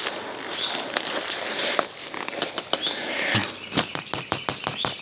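Fingers rapidly tapping on a black poly water pipe, about six taps a second, starting about four seconds in, after a few scattered rustling clicks; the pipe sounds hollow, a sign the water has not yet risen this far up the ram pump's delivery pipe. A bird gives a short rising chirp now and then.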